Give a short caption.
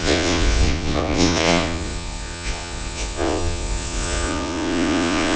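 Schindler passenger lift setting off in its shaft. A few sharp clicks come first.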